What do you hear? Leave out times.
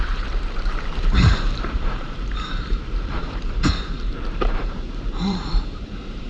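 Whitewater foaming and rushing around a stand-up paddleboard as it is paddled out through broken surf.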